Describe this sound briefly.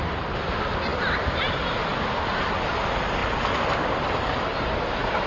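Surf breaking and washing through the shallows, mixed with wind on the microphone, as a steady rush of noise.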